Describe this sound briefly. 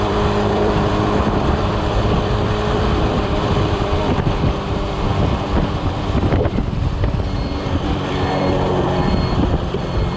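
Motor scooter engine running at a steady cruise while being ridden, with strong wind rushing over the microphone.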